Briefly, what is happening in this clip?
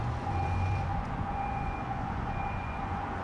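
Diesel engine of a Volvo FMX fire truck running and pulling away.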